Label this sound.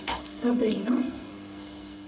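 voice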